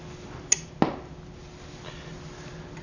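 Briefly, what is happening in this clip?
Sharp clicks and taps of a tool and metal parts on the partly stripped Daisy 499B BB gun's action.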